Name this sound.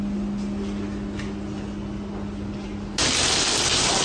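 water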